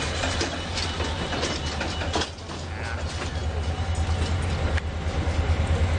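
Amtrak diesel switcher locomotive's engine running with a steady low hum as it pulls a passenger trainset through the station tracks, with sharp wheel clicks over the rail joints. The engine grows louder in the second half.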